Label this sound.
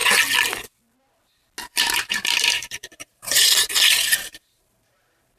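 object on tile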